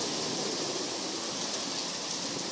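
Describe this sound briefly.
Hurricane wind and rain: a steady rushing hiss, with a few faint ticks of drops.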